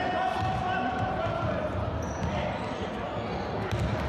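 A football thudding on a sports-hall floor during an indoor youth match, echoing in the hall, with one sharp, loud impact just before the end. A long shouted call from a player or spectator rings out over the play in the first second or so.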